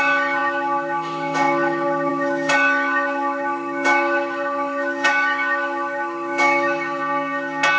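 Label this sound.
church bell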